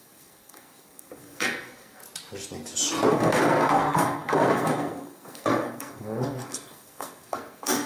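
Workshop handling sounds: a plastic angle strip and its handle being shifted and knocked on a bench while a screw is turned in with a hand screwdriver. There are sharp knocks about one and a half, five and a half and seven and a half seconds in, and a busier stretch of scraping and rattling around the middle.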